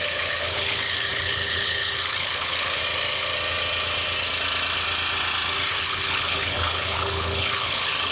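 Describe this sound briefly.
Delta scroll saw running with its reciprocating blade cutting through a nailed stack of thin wood boards: a steady, fast, rhythmic buzz with a cutting hiss.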